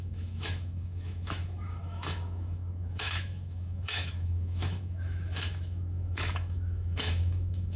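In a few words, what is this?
hand tool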